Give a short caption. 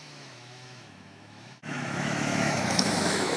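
A steady engine hum with a slowly wavering pitch. After an abrupt cut, a loud burst of noise gives way to an ATV engine running with a fast, even pulse.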